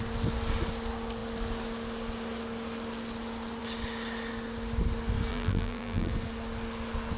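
Wind buffeting the microphone in gusts, over a steady low hum of honeybees from the opened hive.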